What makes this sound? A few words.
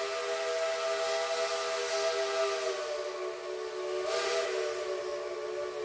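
steam whistle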